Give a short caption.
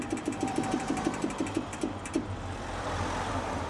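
Ferrari 250 GT Lusso V12.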